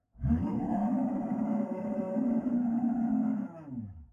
A sound of a monster or demon roaring at the top of its lungs.